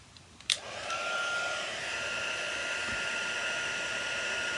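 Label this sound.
heat gun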